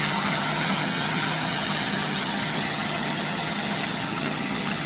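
Heavy diesel truck engine of a timber-laden road train running steadily as the truck pulls away, a low hum that grows slightly fainter as it moves off.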